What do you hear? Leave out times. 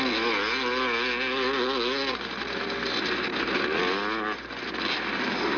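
Motocross motorcycle engines running and revving up and down as bikes race around the track, heard through a Super 8 sound camera's microphone with a warbling, lo-fi quality.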